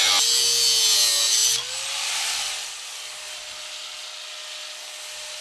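Angle grinder with a cutoff disc finishing a cut through the sheet-metal side of a school bus: a loud grind that stops about one and a half seconds in as the cut goes through. The grinder then runs on unloaded with a steady whine that rises a little and holds.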